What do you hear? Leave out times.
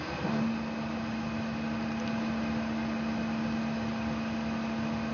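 Steady running noise of server-room precision air-conditioning units and their fans.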